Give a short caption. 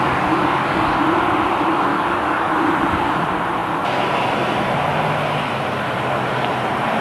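Renault Austral mild-hybrid SUV with a 1.3-litre four-cylinder petrol engine driving past.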